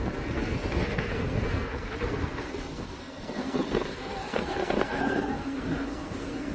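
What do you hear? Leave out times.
Mountain bike ridden down a dirt singletrack, heard from a chest-mounted camera: wind buffeting the microphone over the rumble of tyres on dirt and the rattle of the bike.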